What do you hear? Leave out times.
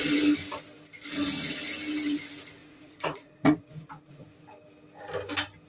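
Industrial sewing machine stitching in short runs, starting and stopping.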